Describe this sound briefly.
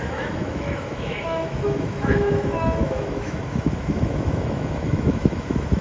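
Rumble of a freight train hauled by a Class 88 locomotive approaching through a station.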